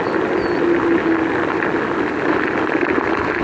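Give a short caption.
Joyor S10S electric scooter's motor giving a steady whine while riding slowly over a gravel and dirt road, with scattered clicks and crackles from the tyres and frame.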